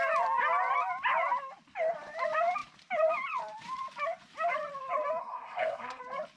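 Rabbit-hunting hounds baying together, several overlapping drawn-out calls in bursts with short breaks between them: the pack giving voice as it works a rabbit's trail.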